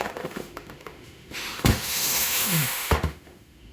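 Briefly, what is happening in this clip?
Handling noise: scattered rustles and clicks.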